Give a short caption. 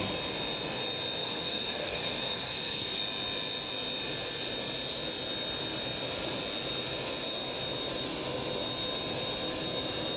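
A steam locomotive standing on a turning railway turntable gives a steady hiss with a constant high-pitched whine running through it, together with the turntable's drive. The sound is loud and even, with no breaks.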